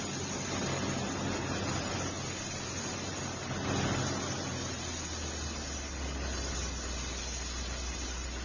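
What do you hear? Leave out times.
Truck-mounted well-drilling rig drilling into rock with a down-the-hole air hammer: a steady rush of compressed air blowing muddy water and cuttings out of the borehole, over the hum of the rig's engine.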